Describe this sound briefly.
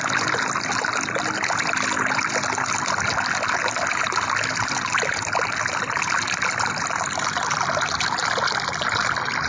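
Shallow stream water gurgling as it trickles through grass and spills into a small frothy pool: a steady, bubbly splashing with no let-up.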